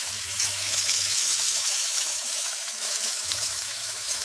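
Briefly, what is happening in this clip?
Pork chop frying in hot oil in a skillet: a steady sizzle with many fine crackles and pops.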